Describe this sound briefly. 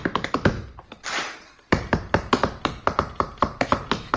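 Tap shoes striking a wooden stage floor in a solo tap dance.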